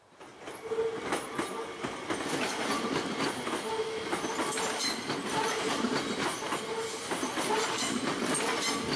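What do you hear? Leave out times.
SNCB AM08 Desiro electric multiple unit passing close on a curve: wheels clattering over rail joints and points, with short squeals from the wheels.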